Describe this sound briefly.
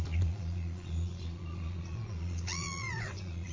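Young F5 Savannah kittens mewing.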